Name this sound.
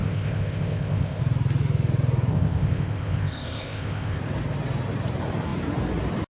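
vehicle engine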